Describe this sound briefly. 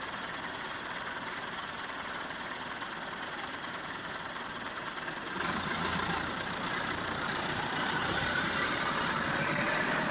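Massey Ferguson 385 tractor's diesel engine running while working a front loader, growing louder in two long stretches as it pulls harder.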